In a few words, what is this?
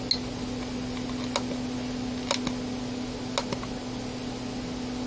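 Geiger counter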